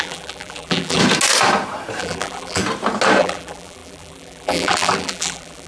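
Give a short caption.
Plastic back panel of a mini fridge being worked loose and lifted off by hand: several separate plastic knocks, scrapes and rattles with short pauses between them.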